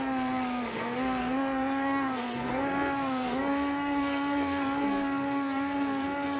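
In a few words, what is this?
hand blender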